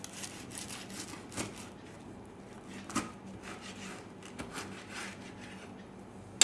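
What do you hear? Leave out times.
Knife sawing through a crisp grilled bread sandwich on a wooden cutting board.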